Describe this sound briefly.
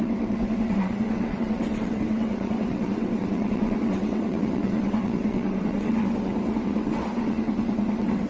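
Passenger train running along the line, heard from its rear: a steady, loud hum with rolling wheel and rail noise and a few faint clicks.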